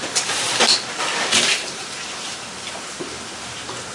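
Two brief, faint rustling handling noises about one and one and a half seconds in, over faint room tone.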